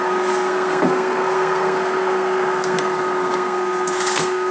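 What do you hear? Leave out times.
Room tone picked up by a computer's microphone during a screen recording: a steady whine of a few held tones over hiss, with a handful of soft clicks.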